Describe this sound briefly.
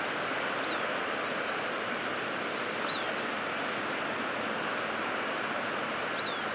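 Steady rushing outdoor noise.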